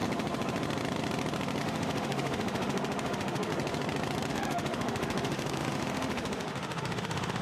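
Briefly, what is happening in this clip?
Landini L55 hot-bulb tractor's single-cylinder two-stroke engine pulling a plow flat out under heavy load, a rapid, even beat of loud exhaust strokes.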